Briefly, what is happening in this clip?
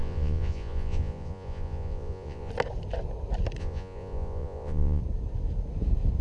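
Low rumbling noise on a GoPro's microphone as the camera is handled and moved in the wind.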